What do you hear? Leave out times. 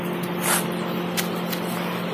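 A steady, unchanging low hum with an even hiss over it, and a few faint clicks.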